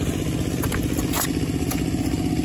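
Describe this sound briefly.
A small engine running steadily at idle, with shovels and a hoe scraping and knocking into damp soil a few times as a drainage trench is dug.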